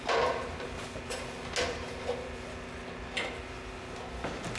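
Shoes knocking on the rungs of an aluminium extension ladder as a man climbs it: a loud knock about a third of a second in, then lighter irregular knocks and clicks every second or so.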